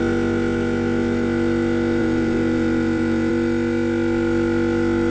Bildmuseet, Gammlia, Umeå. Ventilation extractor
Ventilation extractor subtly changing pitch in the breeze.
Umeå, Sweden, 26 April 2011